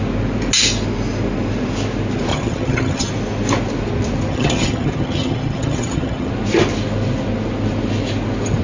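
Stainless steel plates and kitchen utensils clinking: a sharp clink about half a second in and another about six and a half seconds in, with light knocks between, over a low steady hum.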